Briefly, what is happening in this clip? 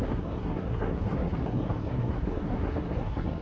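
Steady rush of rain and wind, with wind buffeting the microphone and a patter of many small drop ticks.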